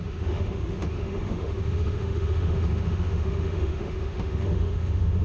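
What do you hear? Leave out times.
Honda Pioneer 1000-5 side-by-side running at low speed over a rocky trail. Its engine gives a steady deep rumble that rises and falls a little with the throttle, with light knocks and rattles from the body over the rocks.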